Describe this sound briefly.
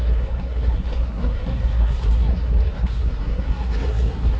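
Wind buffeting the microphone of a camera on a moving bicycle: a steady low rumble, with a few faint ticks over it.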